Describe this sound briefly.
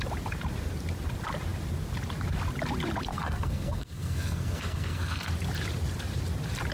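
Hands splashing and sloshing in shallow muddy water while duck eggs are gathered into a woven basket: scattered small splashes and knocks over a steady low rumble.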